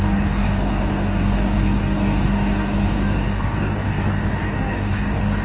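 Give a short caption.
Diesel engine of a John Deere 310SJ loader backhoe running steadily while the backhoe boom and bucket are worked hydraulically.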